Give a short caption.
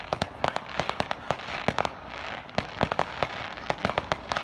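Consumer fireworks and firecrackers going off in quick succession.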